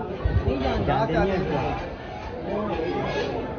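Men talking, their voices overlapping in chatter, with no clear sound other than speech.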